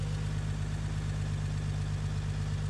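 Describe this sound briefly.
1957 Chevrolet pickup's engine idling steadily while warming up, before the thermostat has opened.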